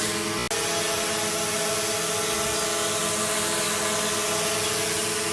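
DJI Mavic Pro quadcopter's propellers whining steadily in flight, a buzzing hum made of several steady tones over hiss, with a brief break about half a second in.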